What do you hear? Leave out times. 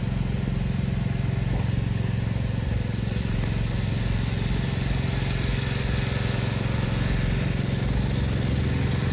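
Garbage truck engine running steadily.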